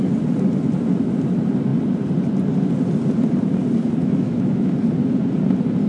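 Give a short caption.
Steady drone of jet engines and rushing air heard inside an airliner's cabin in flight, shortly after take-off.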